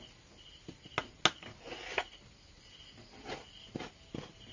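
A wooden ruler being handled and laid down on a wooden table over fabric: a handful of light knocks and taps, with a short rustle of the mesh fabric being smoothed flat about two seconds in.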